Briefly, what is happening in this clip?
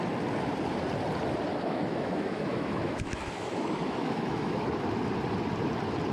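Small mountain brook rushing and splashing over boulders at close range, a steady loud wash of water.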